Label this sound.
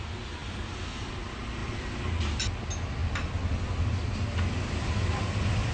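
background rumble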